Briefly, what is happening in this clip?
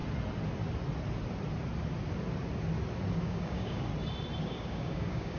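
Steady low rumble of road traffic, with a few faint, brief high-pitched tones scattered through it.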